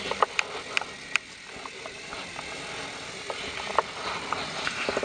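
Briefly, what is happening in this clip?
Battery-powered Trackmaster toy train motors whirring on plastic track.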